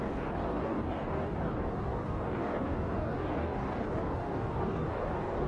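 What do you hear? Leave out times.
Wind rushing over a camera microphone during a descent under a tandem parachute canopy.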